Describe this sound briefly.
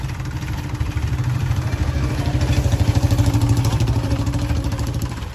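Sonalika tractor's diesel engine running steadily while pulling a seed drill.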